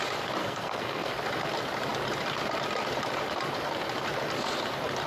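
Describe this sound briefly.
Steady rain falling, with many scattered drops ticking sharply through a soft even hiss.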